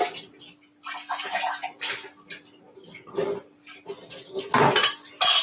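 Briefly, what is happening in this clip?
Kitchen clatter.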